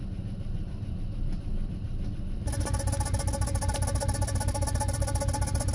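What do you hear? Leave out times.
GM 3100 (3.1 L) V6 engine idling steadily but not firing on all cylinders, which the owner puts down to warped and cracked cylinder heads.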